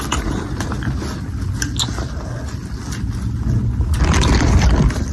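Eating sounds from a seafood boil: crab legs being cracked and picked apart in a plastic boil bag, with small clicks, crinkling and chewing. A louder stretch of rustling and cracking comes about three and a half seconds in.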